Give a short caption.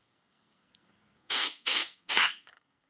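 Compressed-air blow gun pressed into the fluid port of a motorcycle brake caliper, hissing in short puffs.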